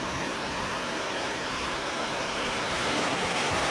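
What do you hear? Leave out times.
Steady rushing wind noise of air streaming past the onboard camera of a Space Shuttle solid rocket booster as it descends under its parachutes.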